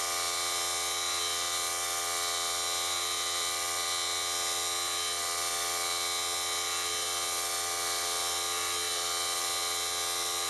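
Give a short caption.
Air compressor's electric motor running steadily, a constant whine made of several steady tones, as it pumps air through a coiled hose to charge a homemade PVC air cannon.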